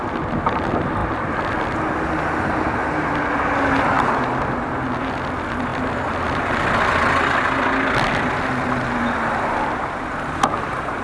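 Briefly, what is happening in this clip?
City street traffic heard from a moving bicycle.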